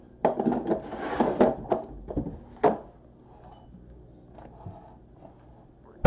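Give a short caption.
Kitchen handling noises.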